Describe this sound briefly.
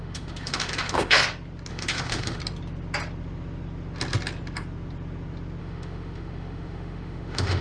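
Steel chain clanking and rattling against a metal bar and a wooden cable reel in about seven short bouts, over a steady low hum.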